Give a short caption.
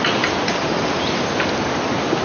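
Forest ambience: a steady hiss of wind through foliage.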